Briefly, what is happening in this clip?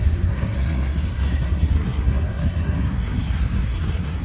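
Freight train of flatcars loaded with large steel pipe rolling steadily past at close range: a continuous low rumble of wheels on rail.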